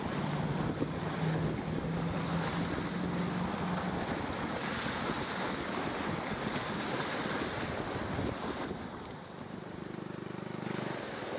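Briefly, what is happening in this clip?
Strong wind buffeting the microphone over choppy sea waves washing in, in gusts that swell and fade.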